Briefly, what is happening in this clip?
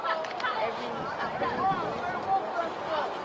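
Indistinct chatter of several people talking at once, with a few faint sharp clicks.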